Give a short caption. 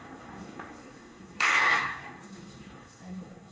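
Heavy copper hammer striking the built-up crankshaft of a 1979 Ducati 900 Mike Hailwood Replica to true its alignment.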